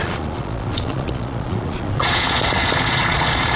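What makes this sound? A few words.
aerosol spray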